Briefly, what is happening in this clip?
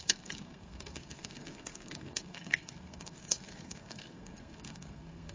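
Snap-off utility knife blade cutting into bars of dry soap: faint, irregular crisp cracks and crackles as flakes and curls break away under the blade.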